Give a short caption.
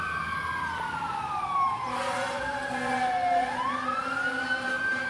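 Fire engine siren on a wail, loud and close.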